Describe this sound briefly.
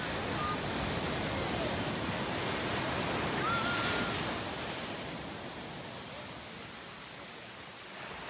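Ocean surf breaking and washing around the rocks.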